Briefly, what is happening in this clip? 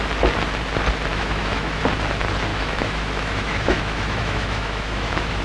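Steady hiss with scattered irregular crackles and clicks over a faint low hum: the surface noise of an old film's worn soundtrack.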